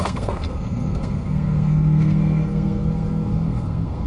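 Iced coffee and ice cubes splash and clatter onto a person and a car door right at the start. A car engine then hums steadily, swelling a little around the middle.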